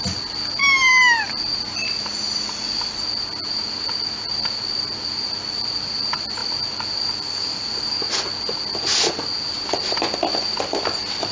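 A house cat gives one short meow that falls in pitch, about half a second in. Near the end come soft, irregular little clicks.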